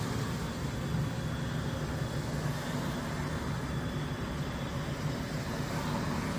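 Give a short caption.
Steady road and engine noise inside a moving car's cabin.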